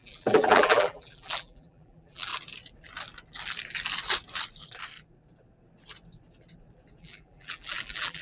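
Thin plastic packaging bag crinkling in several short bursts as it is handled and opened and a pump dispenser and its lid are pulled out.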